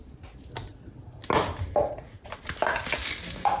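Kitchen clatter: about four sharp knocks and clicks of utensils and containers being handled, starting about halfway through.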